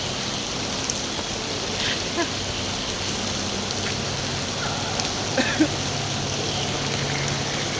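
Steady hiss of rain falling, with the low hum of a small motorboat's engine coming up in the second half as the boat runs in through the inlet.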